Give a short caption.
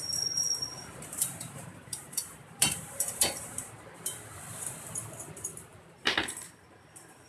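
Sheet-metal edge-bevel guide jig clicking and clinking against the steel base plate of a handheld tile cutter as it is worked loose and lifted off by hand. The clicks are scattered and sharp.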